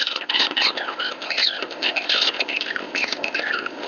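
Fast-forwarded conversation: several voices sped up into high-pitched, squeaky, chipmunk-like chatter, with no low tones.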